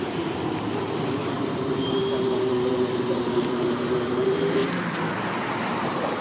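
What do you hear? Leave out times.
Steady road traffic noise at a level crossing just after a train has passed.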